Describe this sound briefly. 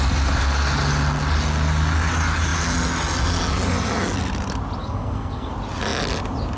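Canvas awning fabric rustling and flapping as it is handled, over a steady low hum.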